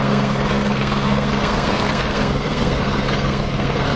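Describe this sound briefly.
Eurocopter AS350 Écureuil helicopter in a low hover: steady rotor and turboshaft sound with a thin high turbine whine.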